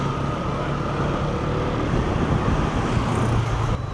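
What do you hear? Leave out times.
Motor scooter riding in road traffic: its small engine hums steadily under rushing wind noise on the helmet microphone.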